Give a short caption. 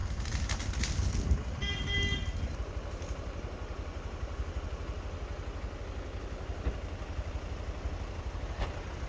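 Steady low rumble of a motor vehicle's engine running close by.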